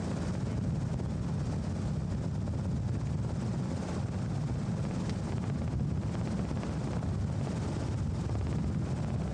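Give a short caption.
Robinson R22 helicopter in steady flight, heard from on board: an unbroken low drone of engine and rotor that holds level throughout.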